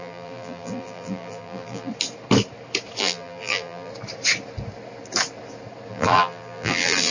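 Hands handling a cardboard trading-card box and a plastic-cased trading card: scattered light clicks and rustles, a sharper knock about five and a half seconds in, and a short scrape near the end.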